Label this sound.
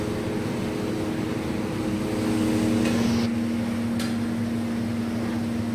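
machine hum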